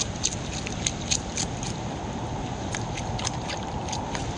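A knife scraping and cutting along a white bass, giving irregular crackly ticks several times a second, over a steady background hiss of rain and water.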